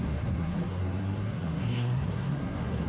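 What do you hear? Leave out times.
A motor vehicle engine running steadily with a low hum.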